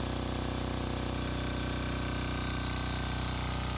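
Yanmar L48AE single-cylinder air-cooled diesel engine driving a generator head, running at a steady governed speed with an electric space heater connected as its load.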